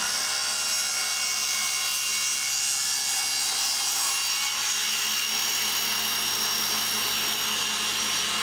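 Table saw ripping plywood, the blade cutting steadily through the board over the steady drone of a dust collector.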